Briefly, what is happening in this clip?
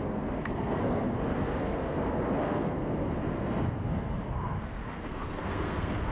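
Wind buffeting the microphone during a paraglider flight.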